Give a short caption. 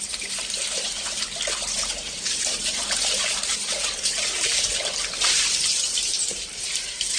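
Water running from an outdoor tap and splashing onto hands and a new unglazed clay pot as it is rinsed clean of its salt scrub.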